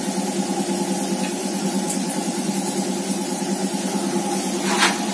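RO purifier's booster pump running with a steady hum, an old repaired pump pushing 3700-TDS feed water through a new membrane. A short click about five seconds in.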